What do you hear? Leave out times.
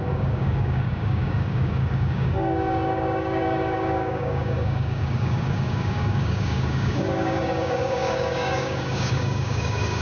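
Norfolk Southern diesel freight locomotives sounding their horn in four blasts, the warning signal for a grade crossing, over the growing rumble of the locomotives' engines and wheels as the train approaches and passes close by.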